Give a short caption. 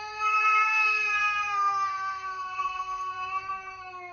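Cat yowling at another cat in a face-off: long drawn-out yowls, each sliding slowly down in pitch.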